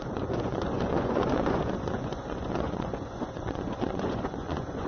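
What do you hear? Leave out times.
Wind rushing and buffeting over the microphone of a Yamaha Ténéré 250 motorcycle riding at road speed.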